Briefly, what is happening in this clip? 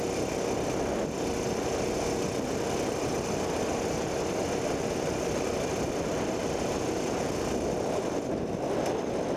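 Governor-deleted Tillotson 212 single-cylinder engine on a minibike running at full throttle, with wind rushing over the microphone.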